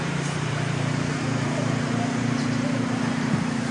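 Steady low drone of an engine running at an even speed.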